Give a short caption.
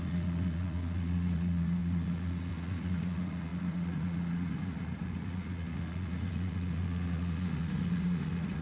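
Kubota rice combine harvester's diesel engine running steadily under load as it cuts and threshes the crop: a loud, low, even drone that swells and eases slightly a few times.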